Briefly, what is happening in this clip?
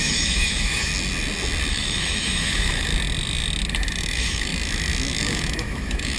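Evinrude outboard motor running steadily at the stern of a small fishing boat, with water splashing around the hull.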